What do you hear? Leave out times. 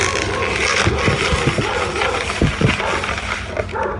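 Long latex modelling balloons rubbing and squeaking as they are twisted by hand, with scattered crackles and short squeaks.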